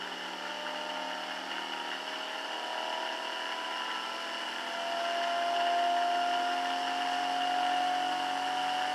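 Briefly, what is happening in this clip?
Homemade permanent-magnet rotor motor with switched drive coils, running on its front drive plate alone: a whirring tone that climbs slowly in pitch and grows louder as the rotor gathers speed, over a steady high whine. Driving the one plate sounds totally different from driving both plates.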